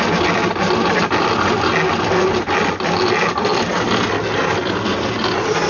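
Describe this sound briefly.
Graphtec-made Silhouette Cameo cutting plotter at work, cutting a mask out of vinyl: the knife carriage runs across and the rollers feed the sheet, a steady busy motor whirr full of small rapid clicks.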